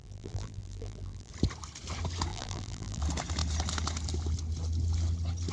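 Two playing puppies, a German Shepherd and an American Staffordshire Terrier, splashing and scuffling in shallow water. About two seconds in, a low, steady play-growl sets in and keeps going.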